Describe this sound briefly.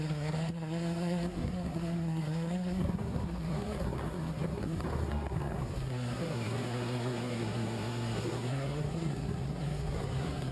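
Quadcopter motors and propellers buzzing right next to the camera, the pitch rising and falling as the throttle changes.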